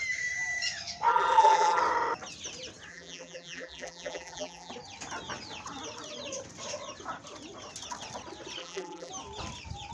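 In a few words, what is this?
rooster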